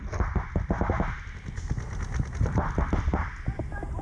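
Paintball markers firing rapid strings of shots, in several quick bursts with a lull in the middle.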